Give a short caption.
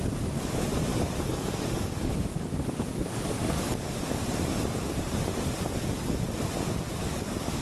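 Steady wind noise buffeting the camera's microphone, mixed with the low rumble of tyres and road from a car driving at freeway speed.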